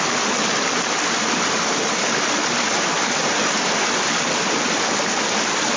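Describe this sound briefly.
Shallow rocky stream running over stones and small cascades, a steady rush of water.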